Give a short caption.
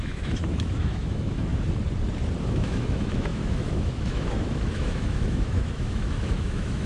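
Strong wind buffeting the microphone, a steady loud rumble, with a few light clicks and rattles from the mountain bike rolling down the trail.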